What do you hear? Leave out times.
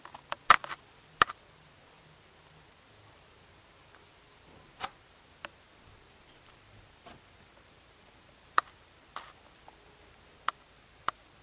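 Handling noises: a few short bursts of rustling and scraping, with scattered sharp clicks, some of them loud.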